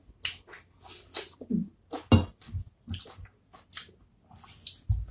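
Two people chewing mouthfuls of rice and curry eaten by hand: quiet, irregular wet smacks and clicks of chewing, several a second with brief pauses.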